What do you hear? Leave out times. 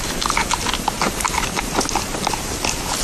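Goat kid biting and chewing green plants: faint, irregular crunching clicks.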